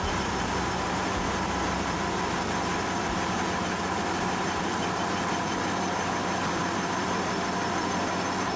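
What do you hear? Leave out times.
TP160 PE tarpaulin single-side laminating machine running.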